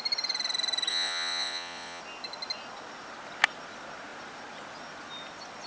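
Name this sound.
animal call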